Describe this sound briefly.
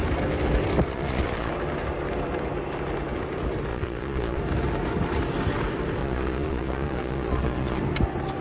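Motorbike engine running steadily on the move, with road noise and wind buffeting the microphone.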